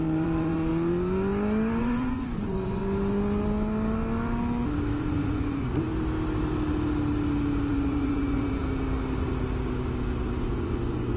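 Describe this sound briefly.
2005 Suzuki GSX-R600's inline-four engine pulling away hard.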